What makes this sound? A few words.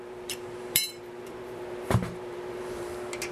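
spray can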